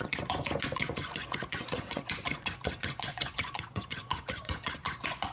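Metal fork beating two raw eggs in a ceramic bowl, clicking against the bowl in a fast, even rhythm several times a second; the beating stops near the end.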